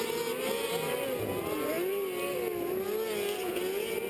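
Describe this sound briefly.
Several winged outlaw kart engines running at speed together, their pitch rising and falling as the cars lap and pass close by.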